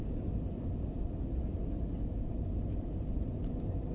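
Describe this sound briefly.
Jet airliner cabin noise: the turbofan engines and the rush of air past the fuselage make a steady low drone, with a faint steady hum riding on it.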